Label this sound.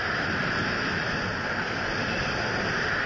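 wind and snow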